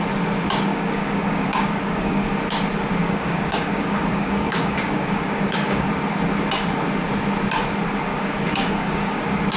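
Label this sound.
clicking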